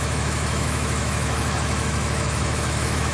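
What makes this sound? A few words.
baler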